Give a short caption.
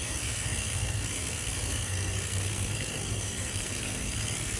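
Bicycle rear freewheel ticking steadily as the bike is wheeled along, over a steady low rumble.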